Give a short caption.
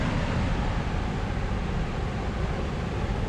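Steady rush of rough sea surf, with wind buffeting the microphone in a low, ragged rumble.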